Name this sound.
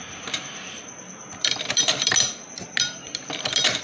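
sewing machine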